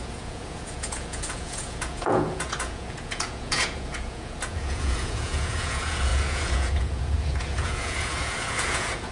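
A knife blade drawn along a steel ruler, cutting through a poster and black mounting board in two long scraping strokes of about two seconds each in the second half. Before them come a few light clicks and one sharp knock about two seconds in.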